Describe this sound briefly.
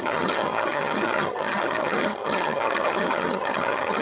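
Homopolar magnet motor's axle and disc-magnet wheels rolling round metal rails. The wheels rub and rattle on the rails with a continuous gritty whirr full of rapid ticks.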